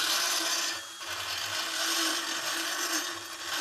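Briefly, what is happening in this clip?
Cordless drill turning a 1/2 to 3/4 inch fast car reamer through a pre-drilled, lubricated hole in a metal plate: a steady motor whine under a grinding cutting noise as the reamer enlarges the hole.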